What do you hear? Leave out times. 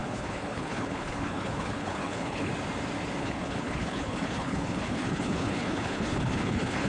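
An electric locomotive-hauled double-deck passenger train passing.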